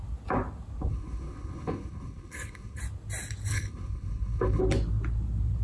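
Light handling sounds at a wooden workbench as a soldering iron and a small battery pack are picked up and moved: a few short taps and rubs, the sharpest about half a second in and another cluster around four and a half seconds in, over a faint low hum.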